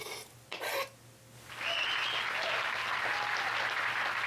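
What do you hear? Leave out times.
Kitchen knife chopping a cucumber on a cutting board.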